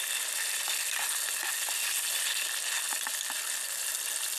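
Half-rings of onion sizzling in oil in a small pan set on red-hot campfire coals: a steady frying hiss, with a few sharp clicks about a second in and again just after three seconds.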